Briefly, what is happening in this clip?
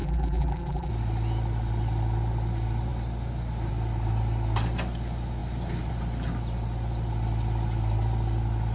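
Diesel engines of a farm tractor and a backhoe loader running at a steady idle. There are clunks and the thud of soil as the backhoe bucket empties into the tractor's trolley.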